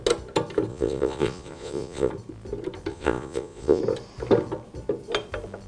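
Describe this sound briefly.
A long Allen wrench turning the bolts that hold the fence to a chop saw base, giving a string of irregular metallic clicks as the bolts are driven in and the wrench is shifted between turns.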